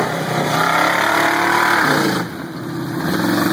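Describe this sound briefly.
Mud-covered 4x4 pickup truck's engine revving as the truck drives through a mud pit.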